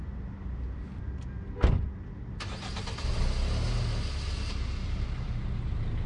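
A car door shuts with a thump, then the SUV's engine starts about a second later and settles into a steady idle.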